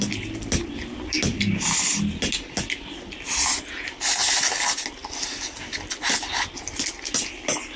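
Close-up eating sounds of noodles and momo: wet chewing and lip smacks with many sharp clicks, and a fork tapping and scraping on the plate.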